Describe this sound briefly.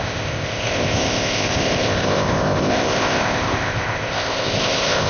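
Sea surf breaking and washing over a pebble beach.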